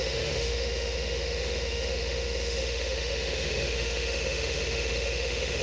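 Knife grinder running steadily, its motor humming under the hiss of the abrasive belt as a steel blade is held against it, throwing sparks. This is the clean-up grind of a skinner knife blade after heat treatment.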